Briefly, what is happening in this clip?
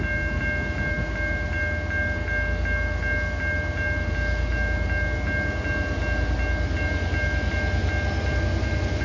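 V/Line N class diesel-electric locomotive pulling a passenger train away from a station: a steady low diesel rumble with several steady high tones over it and a faint whine rising slowly in pitch.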